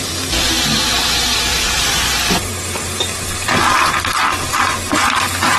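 Shrimp and garlic sizzling in oil in a frying pan. From a little past halfway, clams in their shells clatter against the pan as a spatula stirs them, giving a quick run of sharp clicks and scrapes.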